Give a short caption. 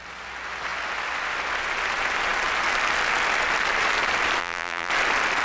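Audience applauding.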